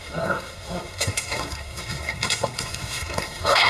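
Corgi puppies pawing and scrambling at a metal door track, with claws clicking and scraping and a faint whimper about half a second in. A louder clatter comes near the end.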